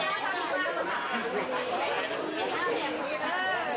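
Children chattering over one another, their voices overlapping and high-pitched.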